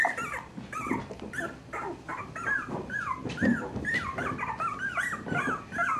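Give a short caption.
Three-week-old Cavalier King Charles Spaniel puppies whimpering, many short high-pitched cries in quick succession with brief pauses.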